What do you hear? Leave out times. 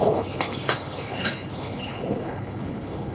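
Steel kitchenware clinking and tapping.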